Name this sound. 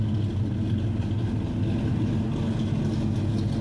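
truck engine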